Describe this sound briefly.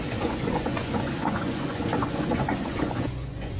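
Radish, green onion and anchovy broth at a rolling boil in a pan, a dense bubbling patter of small pops.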